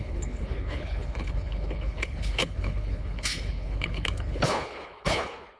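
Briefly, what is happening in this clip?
Small clicks of cartridges being pressed into a pistol magazine over a low rumble.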